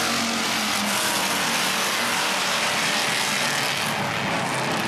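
Pure stock race car engines running as a pack circles the oval, a steady loud din that drifts slightly in pitch.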